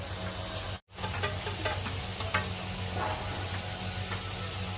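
Butter and burgers sizzling on a large flat iron griddle, with a few short taps and scrapes of a metal spatula, over a steady low hum. The sound drops out for an instant about a second in.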